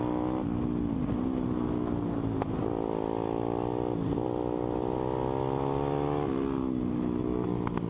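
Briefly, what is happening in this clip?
Onboard sound of a Stomp 140 pit bike's single-cylinder four-stroke engine at racing pace, rising in pitch through the gears and dropping back again for corners over and over.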